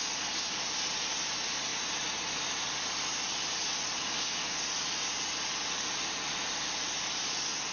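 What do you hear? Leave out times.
Steady high-pitched hiss of compressed air from a paint spray gun spraying paint, unbroken and even in level.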